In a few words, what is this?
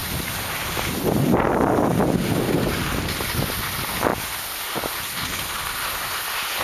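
wind noise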